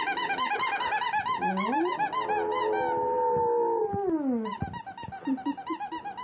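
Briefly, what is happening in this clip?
A squeaky toy squeaked over and over in rapid runs while a boxer dog howls along to it. The dog's several long howls slide down in pitch.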